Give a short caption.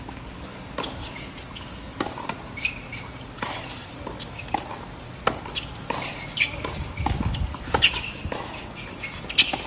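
Tennis rally on a hard court: sharp pops of racket strings striking the ball and the ball bouncing on the court, trading back and forth at an uneven pace.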